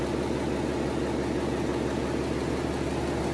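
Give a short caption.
Large air-started twin-turbo diesel engine running off load, a steady heavy hum with dense rapid firing pulses.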